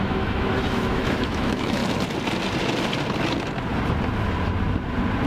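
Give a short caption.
Steady low drone of a vehicle's engine and tyres on a snow-covered highway.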